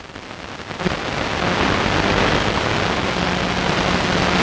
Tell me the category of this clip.
Sound effects > Objects / House appliances